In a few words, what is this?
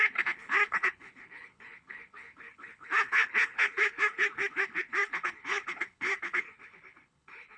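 duck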